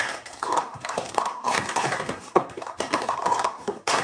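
Plastic sport-stacking cups clattering in quick succession as they are stacked up and down on a mat at speed, a dense, unbroken run of rapid clicks and taps.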